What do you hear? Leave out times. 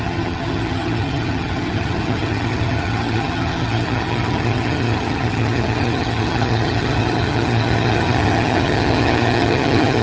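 Hino truck's diesel engine labouring up a steep hairpin climb at low, steady revs, straining, near to running out of power on the grade.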